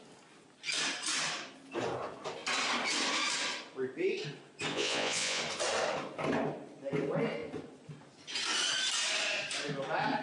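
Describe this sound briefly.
Sheep being worked through a pen into a wooden handling chute: scattered bleating-like calls mixed with repeated clattering and knocking of hooves, gates and panels.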